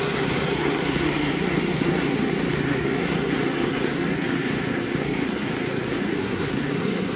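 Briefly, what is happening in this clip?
Norwood LM30 portable bandsaw mill running steadily, its gasoline engine under load as the band blade saws through eastern red cedar.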